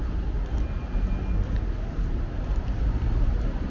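Steady rumble of car traffic passing on a multi-lane city road.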